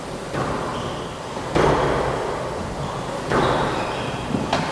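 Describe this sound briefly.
Squash rally.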